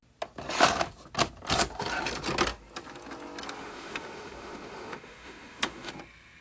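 Mechanical clicks and clunks of a VCR taking in and loading a VHS cassette. The clunks are followed by a quieter steady whir of the tape mechanism running, with one more click near the end.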